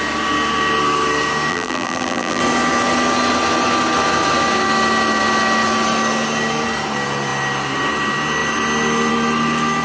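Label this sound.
vacuum cleaner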